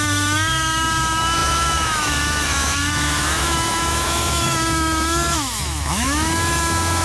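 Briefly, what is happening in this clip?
Petrol chainsaw with a log-smoothing attachment on its bar nose, running at high revs as it works the surface of a peeled log.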